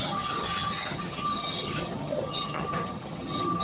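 Tracked excavator with its diesel engine running and its travel alarm beeping in steady pulses about once a second, over scraping and squealing noise with a few knocks.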